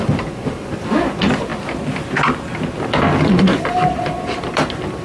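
Handling a hard-shell suitcase: scattered clicks and knocks with light rustling, the sharpest click about four and a half seconds in.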